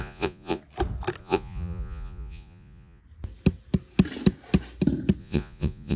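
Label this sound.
whisk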